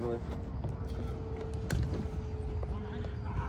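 A soccer ball struck hard once, a sharp thud about one and a half seconds in, over a faint steady hum. A brief shout comes right at the start.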